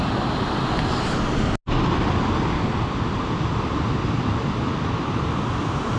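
Steady rushing of flowing river water. It cuts out for an instant about one and a half seconds in.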